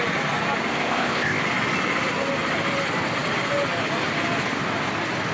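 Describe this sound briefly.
Steady street noise on a wet road: passing traffic with indistinct voices of people around.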